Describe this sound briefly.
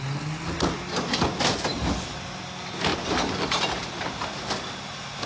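Mack MRU garbage truck with a McNeilus rear-loader body at work, with its diesel engine running throughout. Repeated knocks and bangs come from carts and the hopper.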